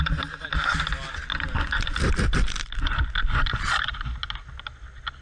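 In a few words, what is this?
camera handling noise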